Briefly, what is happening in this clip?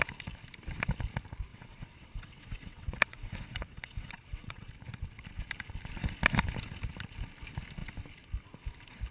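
Mountain bike riding over a rough dirt singletrack: a steady low rumble of tyres and air on the microphone, with frequent sharp knocks and rattles from the bike jolting over bumps and roots.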